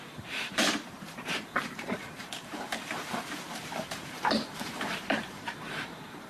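A Belgian Malinois hanging by its jaws from a rope tied to a tree and tugging on it. Its own dog noises mix with scattered sharp knocks and scuffs, the loudest about half a second in and two more near the end.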